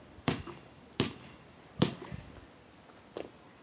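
Basketball bouncing on a concrete driveway: three sharp bounces within the first two seconds, then a fainter knock near the end.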